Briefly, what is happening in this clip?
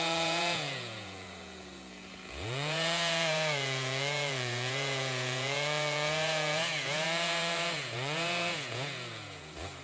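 Large two-stroke professional chainsaw cutting through trembesi (rain tree) wood. Its engine pitch repeatedly sags and recovers as the chain loads in the cut.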